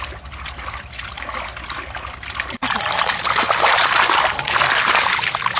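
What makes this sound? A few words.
water splashing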